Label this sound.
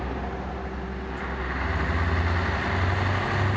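truck engine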